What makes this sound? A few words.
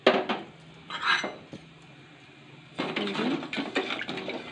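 cooking pot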